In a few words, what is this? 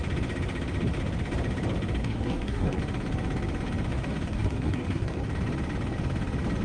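vehicle engine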